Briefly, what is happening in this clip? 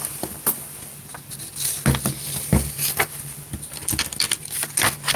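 Paper and desk handling noise: a drawing sheet rustling as it is lifted and flipped, with scattered clicks and knocks of pencils and objects on the table.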